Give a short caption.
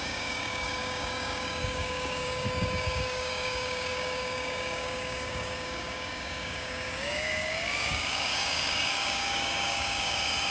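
Electric car polisher with a foam pad running against a car's paintwork, giving a steady whine.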